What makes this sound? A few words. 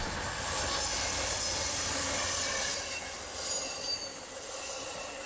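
passenger train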